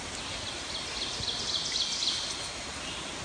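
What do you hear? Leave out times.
Woodland ambience: a steady rustle of leaves.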